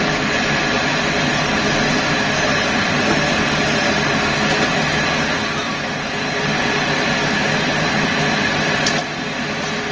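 Kitchen ventilation fan running with a steady hum and hiss; the sound drops a little about nine seconds in.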